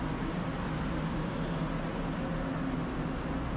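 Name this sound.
diesel train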